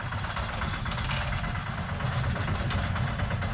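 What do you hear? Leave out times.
Lister SR1 single-cylinder diesel engine of a 1979 Smalley 5 mini digger running steadily as the digger works the trench, with a few short clanks.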